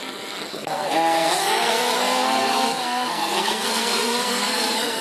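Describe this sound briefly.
Several HPI Baja 1/5-scale RC cars' small two-stroke petrol engines racing together, each whining up and down in pitch as the cars accelerate and back off.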